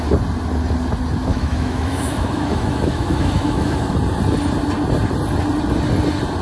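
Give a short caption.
Caterpillar hydraulic excavator's diesel engine running steadily under load as it loads a dump truck.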